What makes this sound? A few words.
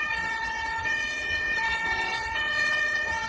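fire engine siren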